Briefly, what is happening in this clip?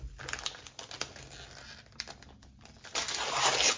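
Paper gift wrapping being crinkled and torn off a book by hand.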